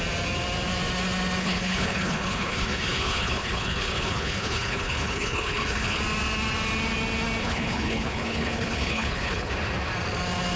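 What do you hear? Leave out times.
Racing kart engine running under power along the track.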